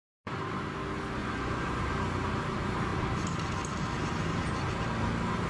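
Metal lathe running steadily, its cutting tool taking a facing cut across the end of a spinning steel workpiece held in a four-jaw chuck. The sound drops out completely for about half a second at the start.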